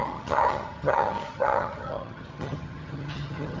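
A dog barking: four barks about two a second, a pause, then another bark near the end.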